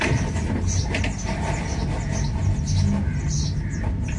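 Indian robin nestlings giving faint, high, squeaky begging chirps, repeated every half second or so. A few sharp clicks stand out, the loudest just after the start.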